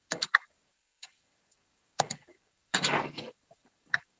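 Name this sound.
computer clicks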